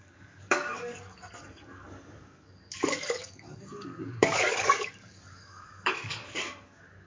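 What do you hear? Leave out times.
Water splashing and sloshing in a pressure cooker pot, in about five short bursts, as chopped shallots and garlic are added to soaked rice and water.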